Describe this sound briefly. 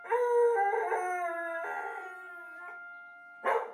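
A dog howling along with a civil-defence siren sounding the Israeli Memorial Day siren: the siren holds one steady tone throughout.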